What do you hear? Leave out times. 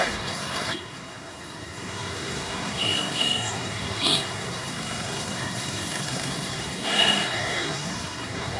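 Road traffic around a city bus, with vehicle horns.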